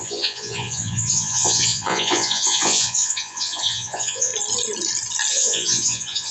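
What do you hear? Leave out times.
Flour-coated chicken pieces deep-frying in hot oil in a metal kadai, sizzling steadily, with a metal spatula clinking and scraping against the pan as the pieces are turned to crisp both sides.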